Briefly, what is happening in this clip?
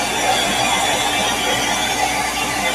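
Handheld hair dryer blowing steadily with a thin motor whine, drying and heat-setting fresh airbrushed paint on a crankbait.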